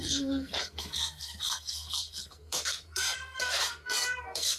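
A spatula scraping and knocking around a kadai while stirring thick halwa. There are quick scrapes and clinks, sharpest and most frequent in the second half, some with a short metallic ring.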